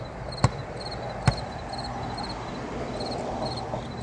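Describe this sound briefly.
Basketball bouncing on a concrete court: a few separate bounces.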